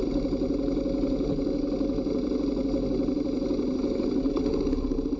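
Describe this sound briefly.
Dual-sport motorcycle engine running steadily, with no big changes in revs.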